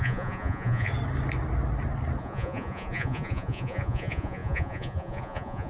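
A cat eating from a plate: faint, irregular little clicks and crunches of its chewing.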